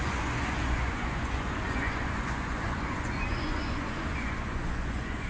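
Steady city background noise of distant road traffic: an even low rumble with a hiss over it.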